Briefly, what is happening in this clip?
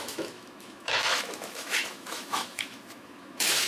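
Packing material being pulled off a newly unboxed bench DC power supply: white foam end blocks and a plastic bag rustle and scrape in four short bursts.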